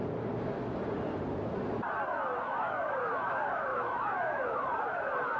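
A steady rush of noise, then, about one and a half seconds in, several police car sirens start up together. They wail over one another, their pitch sweeping up and down over and over.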